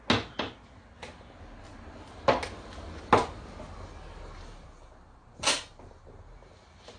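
Sharp clicks and knocks of a gas hatch strut's end fitting being lined up and pushed onto its lower mount while the Nissan 370Z's hatch is held up by hand, the loudest knock about three seconds in. A shorter scuffing noise comes near six seconds in.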